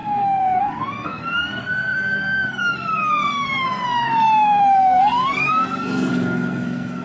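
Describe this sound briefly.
Ambulance siren on a Peru Fire Department ambulance responding. First a fast yelp that fades as the ambulance drives away.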